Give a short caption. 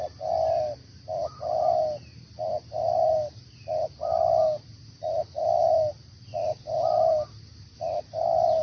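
Spotted doves cooing, their repeated coo phrases following one another with hardly a break.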